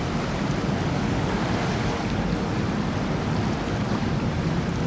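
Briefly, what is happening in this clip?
Steady wash of choppy bay water and boat wakes, with a low, even hum of a motor yacht's engines cruising past.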